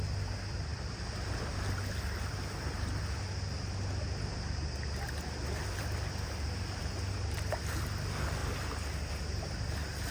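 Tour boat under way: a steady low engine drone mixed with wind and the rush of water along the hull.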